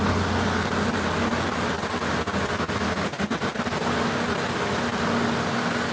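Turbocharged Perodua Myvi 1.5's four-cylinder engine running at steady revs, with a short dip about three seconds in, while being tuned.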